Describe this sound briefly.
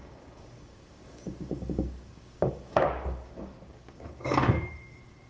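Steel sprockets, a roll of tape and scissors being cut with, set down and handled on a wooden workbench: scattered knocks and clinks, with three louder knocks, the last one ringing briefly like struck metal.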